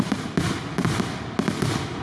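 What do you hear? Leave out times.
Aerial fireworks display.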